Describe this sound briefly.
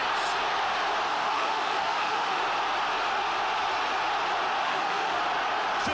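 Loud, steady din of a large stadium crowd, many voices blending into one continuous noise with scattered individual shouts.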